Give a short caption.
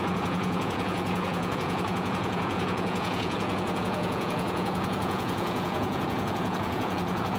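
Concrete mixer machine with lift hoist, its engine running steadily under load.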